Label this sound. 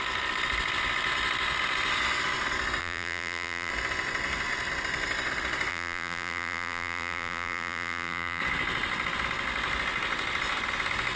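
truck engine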